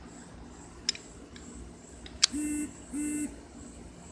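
A Kangertech Top Box Mini vape mod being handled: a few light clicks as its magnetic battery door comes off and goes back on over the battery, then two short steady tones about half a second apart, the loudest sounds here.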